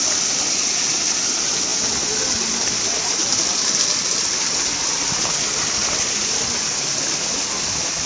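Steady rush of water from a small stream running over rocks, easing off slightly near the end.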